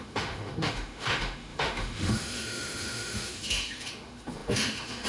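Kitchen handling sounds: a string of separate knocks and clatters, with a short hissing stretch near the middle.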